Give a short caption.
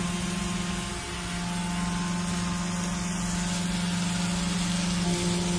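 Laser cutting machine at work on clear acrylic: a steady hum and hiss with several machine whines layered on top.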